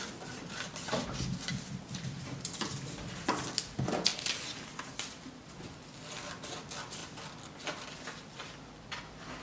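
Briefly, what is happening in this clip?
Small scissors snipping through printer paper, with paper rustling as it is turned in the hands.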